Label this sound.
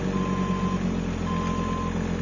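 reversing alarm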